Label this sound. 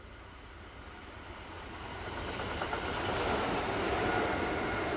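train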